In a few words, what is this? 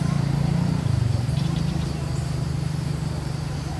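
motor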